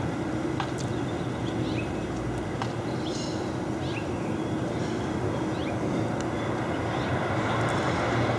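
Steady hum of distant traffic, with a scatter of short high falling chirps in the middle and a few sharp clicks.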